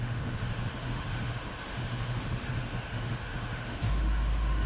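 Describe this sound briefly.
Work-machinery engine running steadily.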